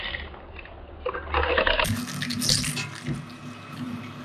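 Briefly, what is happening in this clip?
Twin-shaft shredder with hook-shaped steel blades tearing through toy cars and their packaging. Dense, irregular cracking and snapping as the pieces are crushed.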